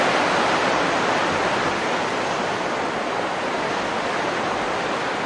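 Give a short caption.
Sea waves washing onto a sandy beach.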